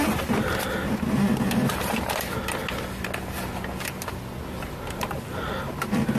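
Scattered light plastic clicks and handling noise from a gaming headset being picked up and handled, with one sharper click about two and a half seconds in.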